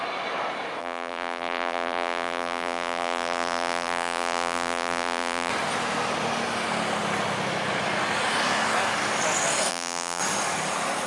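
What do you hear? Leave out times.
Singapore Airlines Boeing 777-300 jet engines on landing.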